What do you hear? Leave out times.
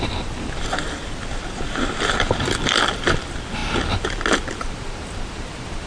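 Rustling, scrapes and scattered clicks of gear being handled: a fabric zippered bag and a clear plastic tackle box.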